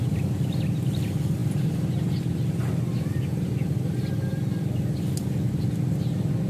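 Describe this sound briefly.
A steady low motor hum, even in level throughout, with a few faint chirps above it.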